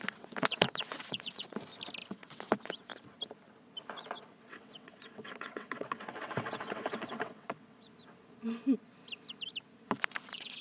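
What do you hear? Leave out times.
Young hens dust bathing in dry sand: scratchy rustling and flicking of sand in bursts, with scattered soft clucks and short high peeps.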